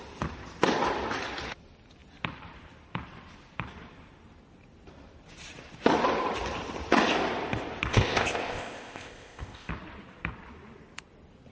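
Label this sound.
tennis ball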